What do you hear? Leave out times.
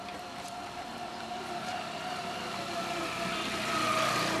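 A motor vehicle engine running steadily.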